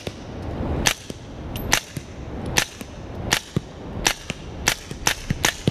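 Suppressed 9 mm shots from a B&T KH9 firing 147-grain ball into a dirt berm, about ten rounds at a steady pace that quickens near the end. Each shot is quiet enough that the bullet's thud into the dirt backstop can be heard, about as loud as the gunshot itself.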